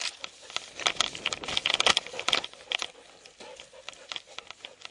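Rustling and crackling clicks from an action camera strapped to a Doberman, rubbing and knocking as the dog moves. The clicks come thick and fast for about three seconds, then thin out.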